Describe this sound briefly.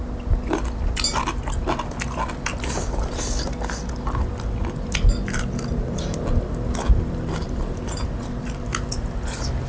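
A person eating close to the microphone: chewing.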